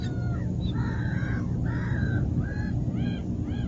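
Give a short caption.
Gulls calling, a long run of short, falling cries one after another.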